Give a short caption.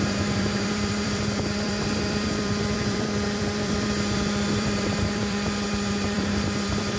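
DeWalt random orbital sander running with a steady motor hum while sanding a wooden box piece.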